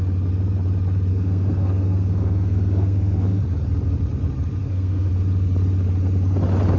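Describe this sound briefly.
Harley-Davidson V-Rod's 1250cc V-twin engine running at a steady cruising note.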